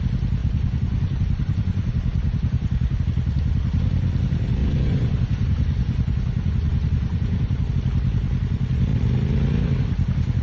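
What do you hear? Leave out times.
Side-by-side UTV engines running steadily under load, revved up in several rising bursts as a machine climbs a rocky, rutted trail.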